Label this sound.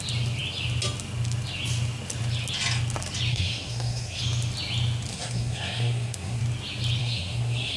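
bird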